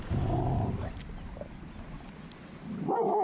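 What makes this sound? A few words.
dog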